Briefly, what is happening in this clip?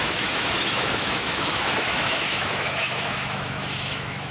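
An HGMU-30 diesel locomotive sounds its horn as the express approaches.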